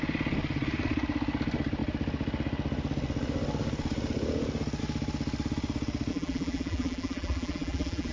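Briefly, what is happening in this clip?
Off-road vehicle's engine running on a rocky trail.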